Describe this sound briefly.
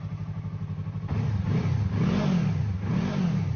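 A Yamaha R3's parallel-twin engine idles through an aftermarket exhaust.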